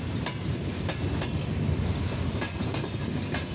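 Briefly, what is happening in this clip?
Freight train of open gondola wagons rolling past, steel wheels clacking over an insulated bolted rail joint above a steady rumble of the wagons, with a steady high-pitched wheel squeal over it.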